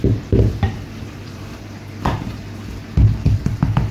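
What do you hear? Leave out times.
A wooden rolling pin and hands working a round of bread dough on a work surface: irregular low, dull knocks and thumps.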